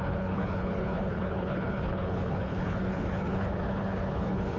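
Two-stroke Superjet engine of a mini jet boat running at a steady, high throttle while under way, its pitch held even, with water rushing past the hull.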